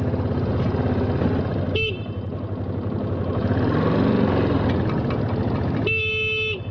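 Motorcycle horn sounded twice, a short toot about two seconds in and a longer honk near the end, to move cattle off the track, over the motorcycle engine running underneath.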